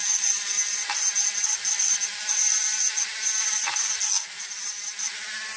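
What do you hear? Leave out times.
Small handheld electric tool running in two long spells, each ending abruptly, with a steady motor whine. It is cleaning white corrosion off the brass terminals of a 1977 Chevrolet 454 distributor cap.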